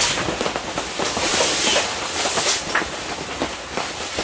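Rain falling steadily on a canvas wall tent, with canvas rustling, footsteps and a few sharp knocks as someone pushes through the door flap and walks in.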